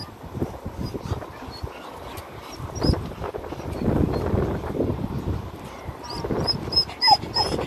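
Short, high-pitched animal squeaks, a few in quick succession near the start and a longer run toward the end, over low rumbling noise.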